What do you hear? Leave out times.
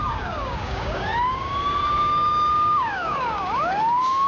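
Fire engine siren wailing in repeated cycles.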